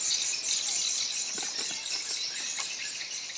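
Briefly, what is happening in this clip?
Steady, high-pitched chorus of insects, a dense shrill buzz, with a few faint clicks.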